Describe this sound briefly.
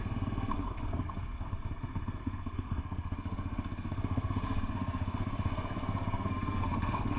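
Motorcycle engine running steadily, its level and pitch changing only slightly.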